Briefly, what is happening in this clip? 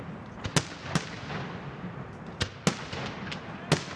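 Aerial fireworks display.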